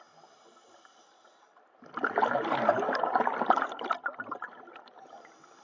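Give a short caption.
Scuba diver breathing underwater through a regulator.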